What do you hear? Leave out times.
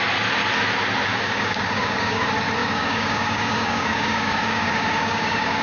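A few faint clicks.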